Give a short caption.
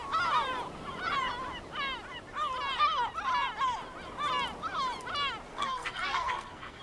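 A colony of yellow-legged gulls calling.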